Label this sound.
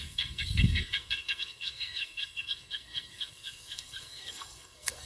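animal calls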